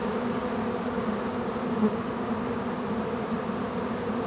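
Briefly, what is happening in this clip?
Honey bees from many hives flying around the entrances of a trailer-mounted apiary: a steady, dense hum of wingbeats.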